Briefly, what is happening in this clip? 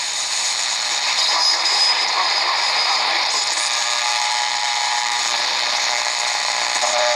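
Degen DE1106 shortwave receiver playing static and hiss as it is tuned across the 31 m band between stations.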